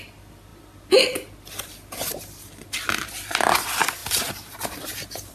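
A woman's voice giving two short, sharp imitated hiccups, 'hic', about a quarter second and a second in; then the pages of a picture book being turned, with paper rustling for a few seconds.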